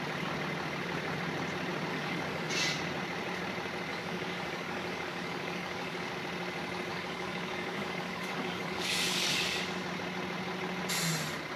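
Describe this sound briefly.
Heavy army truck diesel engines idling steadily, with three short hisses of air.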